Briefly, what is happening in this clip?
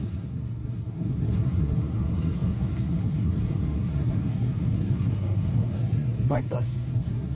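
Interior of a single-decker bus on the move.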